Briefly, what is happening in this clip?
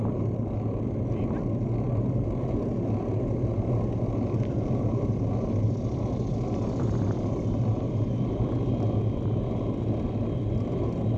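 Steady, loud wind rumble buffeting the microphone of a handlebar-mounted GoPro while riding a bicycle.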